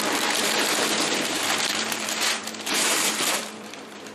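Tissue paper crinkling and rustling as it is pulled out of a cardboard box of packing peanuts, with short crackly bursts, dying down after about three and a half seconds.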